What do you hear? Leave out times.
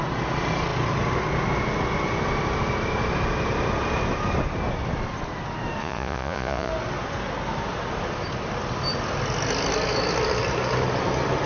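Riding a motorbike through city traffic: steady engine and road rumble.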